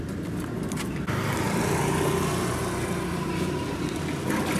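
Steady low background rumble and hiss, turning louder and fuller about a second in.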